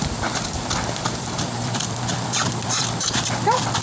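A horse's hooves walking on a sand arena: a run of soft footfalls with crisper crunches, loudest about three seconds in. Two short chirp-like sounds come near the end.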